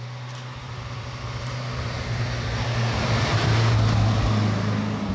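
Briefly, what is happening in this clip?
Classic rally cars passing at speed on a stage.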